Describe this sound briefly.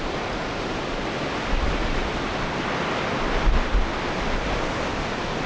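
Steady wash of sea waves.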